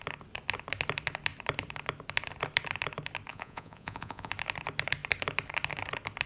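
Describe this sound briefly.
Continuous fast typing on a GMK67 mechanical keyboard fitted with KTT Kang White linear switches and GMK Noel clone keycaps, with a three-layer tape mod and stock case foam: a dense stream of key clacks.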